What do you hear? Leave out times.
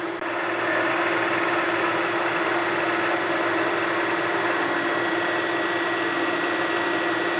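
Vertical milling machine's spindle running steadily with a drill bit cutting a hole into a metal block.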